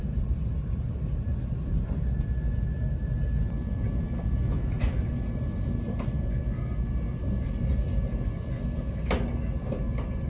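Amtrak Acela Express train running fast, heard from inside the passenger car as a steady low rumble. A faint steady whine comes in about two seconds in, and a few sharp clicks and knocks sound, the loudest about five and nine seconds in.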